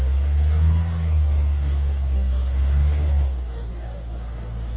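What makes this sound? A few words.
jeep engine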